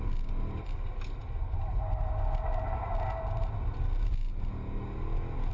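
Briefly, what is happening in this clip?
Chevrolet Corvette Z06's 7.0-litre LS7 V8 driven hard, heard from inside the cabin, revving up again and again under a heavy low rumble. Tyres squeal in several drawn-out, wavering bursts as the car drifts through corners.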